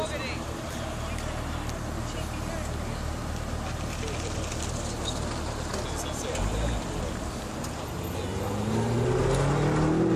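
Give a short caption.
Sports car engine accelerating down the runway.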